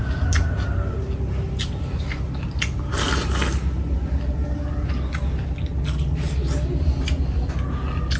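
A person chewing food during a meal, with scattered sharp clicks over a steady low hum.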